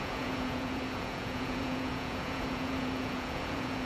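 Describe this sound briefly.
Electric motors and propellers of an MFD 1800 twin FPV plane running steadily in cruise, heard through the onboard camera with a heavy rush of air over the microphone.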